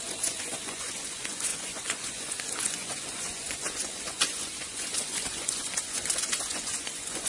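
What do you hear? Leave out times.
Outdoor ambience of a wet forest road: a steady hiss with scattered light ticks and pats at no regular pace, which could be footsteps or water dripping.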